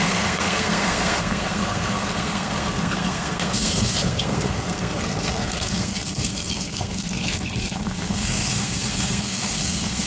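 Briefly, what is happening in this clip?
Diced meat and onion sizzling in hot oil in a stainless steel pot, stirred with a wooden spoon that clicks against the pot. It starts with a few clacks as the food goes in.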